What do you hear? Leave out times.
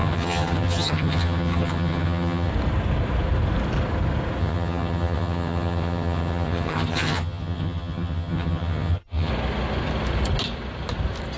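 Plastic toys cracking and snapping as a car tyre rolls over and crushes them, in several clusters of sharp cracks, with the car's engine idling steadily underneath.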